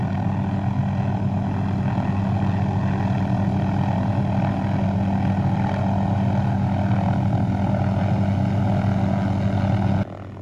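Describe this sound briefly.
Hovering light helicopter: a steady drone of rotor and turbine with a constant low pitch.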